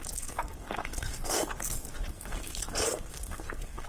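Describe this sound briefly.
Close-miked eating: chewing and slurping spicy instant noodles, with crunchy bites of breaded fried chicken.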